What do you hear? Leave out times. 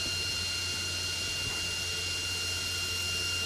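Rotary friction welding machine welding a T-head onto a rebar: the spindle runs with a steady high whine and low hum.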